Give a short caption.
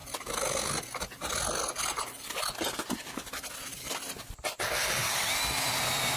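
Hand file strokes rasping across a sand-cast metal carburettor scoop held in a vise, uneven strokes with short pauses.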